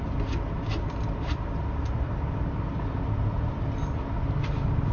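Truck engine idling steadily, with sharp metallic clinks of hand tools against the jeep's airbag mount and frame.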